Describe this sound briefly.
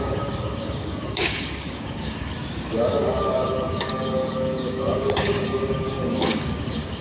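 Train passing close by on the line.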